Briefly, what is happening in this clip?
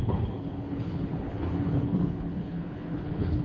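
Low, steady rumble of a passing vehicle in city traffic.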